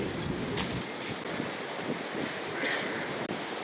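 Steady outdoor rush of wind buffeting the microphone, with faint scattered voices of a crowd gathered around.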